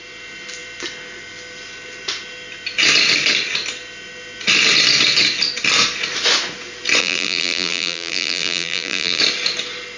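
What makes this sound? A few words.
Stirling engine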